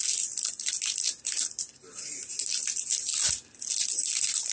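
Crinkling and tearing of a snack bar's wrapper being pulled open by hand, in irregular crackling bursts with a short lull about two seconds in.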